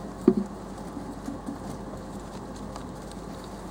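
Hamsters lapping cola from a ceramic dish, a soft patter of small wet ticks, with one sharp knock about half a second in.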